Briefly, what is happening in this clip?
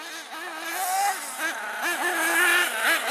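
Small two-stroke nitro engines of radio-controlled truggies running at high revs, their pitch rising and falling as they accelerate and lift off.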